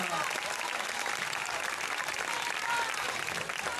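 An outdoor crowd applauding, a steady clapping that follows the end of a stage performance, with a voice trailing off in the first half-second.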